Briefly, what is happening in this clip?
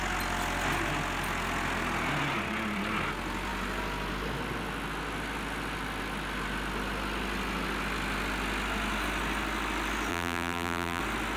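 Massey Ferguson 385 tractor's diesel engine running steadily while pulling a tine cultivator through the soil.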